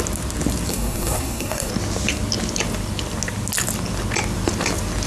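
Close-miked bite into a bun topped with shredded ham, then chewing: scattered crisp crunches and wet mouth clicks, a few sharper ones around the middle.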